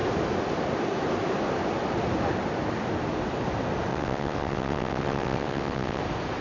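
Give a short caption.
Surf washing and breaking at the shoreline, a steady rushing hiss, with a few faint knocks.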